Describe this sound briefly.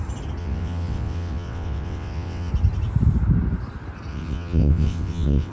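Outdoor ambience of low wind rumble on the microphone, gusting louder a few times.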